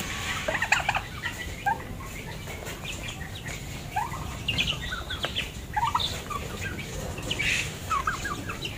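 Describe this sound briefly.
Young turkeys and chickens calling while they peck at feed.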